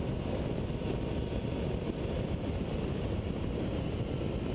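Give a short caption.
Honda ST1300 sport-touring motorcycle cruising at road speed: a steady, loud rush of wind over the microphone mixed with the V4 engine's drone and tyre noise, with a faint whine that slides up and down in pitch now and then.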